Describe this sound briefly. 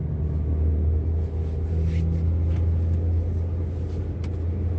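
Car engine and road noise heard from inside the cabin while driving: a steady low drone whose engine pitch slowly rises and falls with speed, with a few faint clicks.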